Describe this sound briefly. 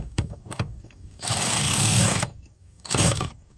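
Power driver turning a 10 mm door-trim bolt through a long socket extension.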